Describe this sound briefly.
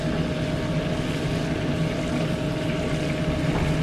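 Steady roar of a commercial kitchen's gas range and ventilation.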